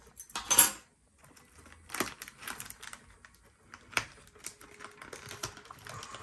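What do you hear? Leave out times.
Plastic shrink wrap being torn and peeled off a Pokémon TCG booster box: crinkling cellophane with many small clicks and taps.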